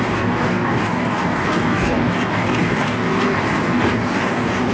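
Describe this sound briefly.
Automatic cardboard V-grooving machine running: a steady mechanical hum with a continuous scatter of light clicks and clatter from its feed and conveyor.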